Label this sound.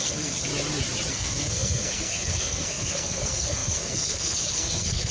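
penduline tit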